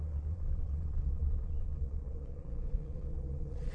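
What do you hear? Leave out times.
Steady low rumble of a slowly moving vehicle, with a faint engine hum.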